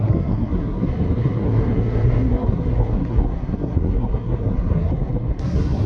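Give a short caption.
Honda 135 hp four-stroke outboard engine running at speed.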